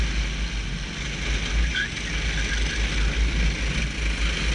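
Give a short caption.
Kart engine running under load, heard from an onboard camera on the kart during a wet race, with a heavy low rumble.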